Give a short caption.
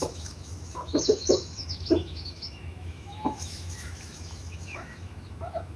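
Chickens clucking in runs of quick, short clucks.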